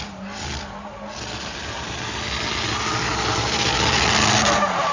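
Nissan 240SX drift car's engine held high as it slides sideways around the tire barrels, with loud tire noise. Both grow louder to a peak about four and a half seconds in, then the revs drop.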